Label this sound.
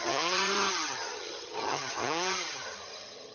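chainsaw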